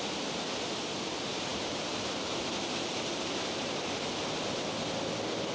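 Steady wind noise rushing across the microphone and through the trees, with the faint hum of an approaching Rover 75 Tourer diesel coming in near the end.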